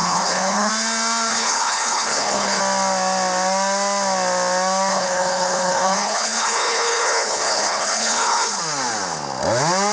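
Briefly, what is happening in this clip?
Two-stroke chainsaw cutting lengthwise through a log along a lumber cutting guide, running at full throttle with its pitch wavering as the chain works through the wood.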